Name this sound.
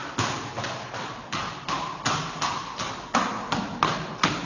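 horse hooves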